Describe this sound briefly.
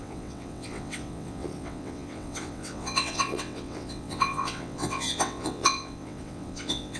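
A metal fork and spoon clinking and scraping against a glass bowl of noodle soup in many short, sharp clicks, with a few longer slurps of noodles.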